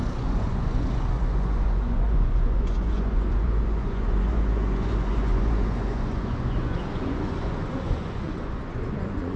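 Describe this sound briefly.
City street traffic: a steady wash of road noise from passing vehicles.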